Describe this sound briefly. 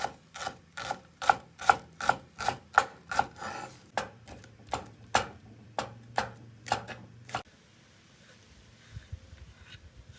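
Knife slicing green onions on a wooden cutting board.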